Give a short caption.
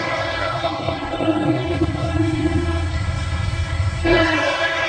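A Providence & Worcester GE diesel freight locomotive's air horn sounds for a grade crossing in long chord blasts.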